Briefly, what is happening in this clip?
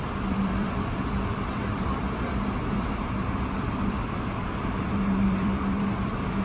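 Cabin noise of an Airbus A220-300 taxiing, its Pratt & Whitney PW1500G geared turbofans at idle: a steady rush with a low hum that swells and fades several times.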